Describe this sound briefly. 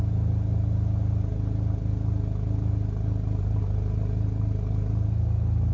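Cold start of a 2006 BMW 330i's N52 straight-six through an Active Autoworke Signature muffler.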